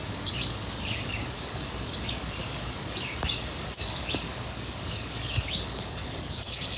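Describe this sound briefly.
Birds chirping and calling in short, scattered phrases over a steady high-pitched buzz that drops out now and then.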